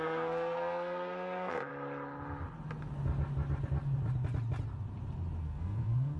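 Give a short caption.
Audi S3 8V's turbocharged four-cylinder through an ARMYTRIX valved exhaust, accelerating hard. The pitch climbs through the gears.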